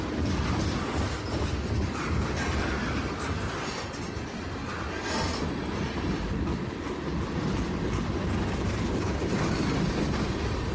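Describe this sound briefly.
Tank cars of a CN freight train rolling past at a level crossing: a steady rumble of steel wheels on the rails, with many sharp clicks as the wheels pass over the track.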